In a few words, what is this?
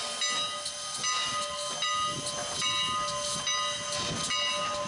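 steam locomotive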